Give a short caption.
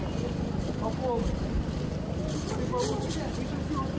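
Low, steady rumble of an idling city bus engine, with scattered indistinct voices of a crowd over it.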